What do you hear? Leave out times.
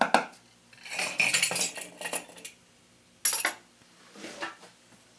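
The screw cap of a riding mower's plastic fuel tank being twisted off, amid a series of rattling, clinking handling noises.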